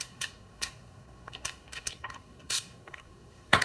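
Small plastic pump spray bottle misting water, a quick, irregular series of faint short spritzes, with a louder one near the end.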